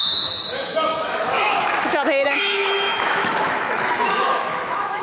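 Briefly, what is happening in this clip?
Basketball game in an echoing gym: spectators' voices and shouts over a basketball bouncing on the hardwood floor.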